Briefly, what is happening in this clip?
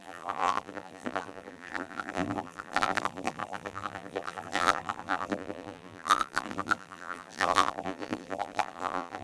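Slate pencils being bitten and chewed: a run of sharp crunches and snaps at an irregular pace.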